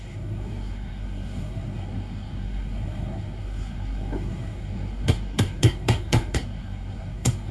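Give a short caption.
Metal parts of a hair-cutting chair's hydraulic lift cylinder clinking and knocking as they are handled and fitted together by hand, over a steady low hum.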